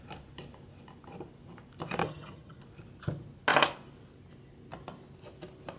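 Screwdriver turning screws out of a throttle body: faint metal ticks and scrapes, with two louder scrapes about two seconds and nearly four seconds in.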